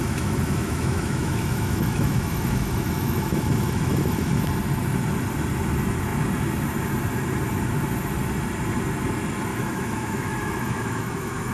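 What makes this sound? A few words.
car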